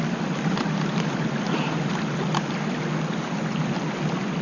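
Steady rush of a shallow creek running over gravel, with a few faint clicks.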